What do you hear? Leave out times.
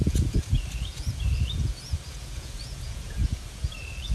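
Birds chirping and calling outdoors.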